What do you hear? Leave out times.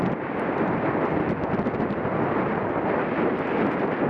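Mountain bike rolling fast down a loose gravel trail.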